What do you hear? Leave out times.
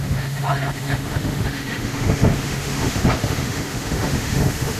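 Motorboat engine running at speed with a steady low hum, under the rush of water and wind buffeting the microphone.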